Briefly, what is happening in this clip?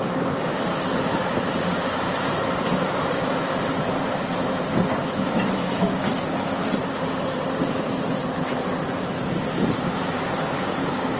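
Diesel engines of a McCloskey mobile crushing plant and a Doosan DX225LC tracked excavator running steadily under load, with rubble rattling through the machine. A few sharp knocks of stone stand out.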